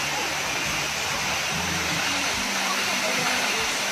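Waterfall falling steadily onto rocks, a constant, even rush of water.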